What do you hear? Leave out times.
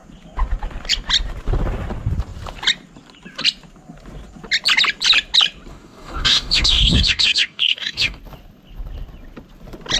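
Birds at a feeding table, mynas among them: repeated bouts of harsh chattering calls.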